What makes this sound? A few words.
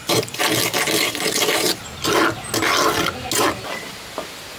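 spoon stirring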